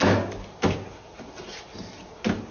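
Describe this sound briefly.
Irregular thunks and knocks on a pickup truck's door, in several loud clusters, with lighter ticks in between, as broken tempered-glass pieces are cleared out of the door.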